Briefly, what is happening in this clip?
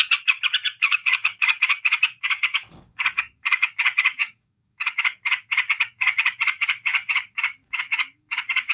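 Yellow-vented bulbul (trucukan) giving its rapid rattling 'ngebren' chatter in long, near-unbroken bouts.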